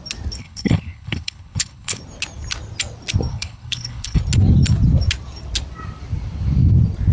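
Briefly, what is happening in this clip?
Steel striker scraped against a piece of flint.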